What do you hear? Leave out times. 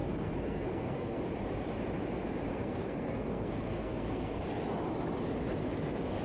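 Ocean surf breaking and washing up a sandy beach, a steady rush of waves.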